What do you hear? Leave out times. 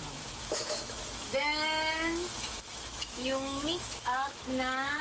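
Steady sizzle of shrimp, egg, Chinese broccoli and rice noodles frying in a hot wok.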